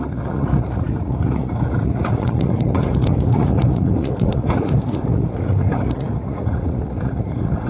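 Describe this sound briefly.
Alpine coaster sled running down its steel tube track: a steady rumble from the wheels on the rails, with occasional clicks and knocks.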